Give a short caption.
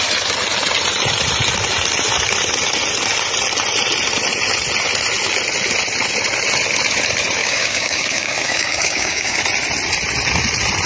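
Water gushing steadily from the outlet pipe of a Lorentz PS2-1800 solar deep-well pump and splashing onto the ground, the pump delivering a full flow.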